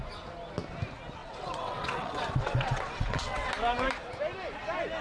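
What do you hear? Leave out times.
Footballers' distant shouts on an outdoor pitch, with a few dull thuds of the ball being kicked.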